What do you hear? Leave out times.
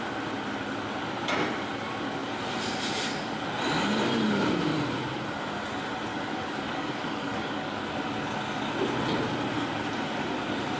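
Semi-truck tractor's diesel engine running steadily as it maneuvers a container trailer.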